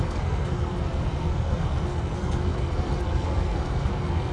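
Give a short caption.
Box truck's engine and road noise heard from inside the cab while driving at a steady speed: a continuous low drone.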